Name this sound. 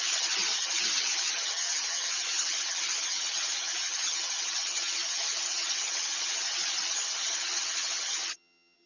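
frying onions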